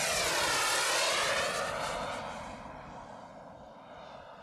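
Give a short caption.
T-45 Goshawk jet making two low passes. Each time.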